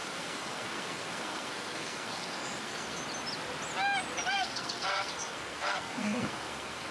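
Domestic white geese honking: a few short, arched honks from about four seconds in, the first two the loudest, over a steady background hiss.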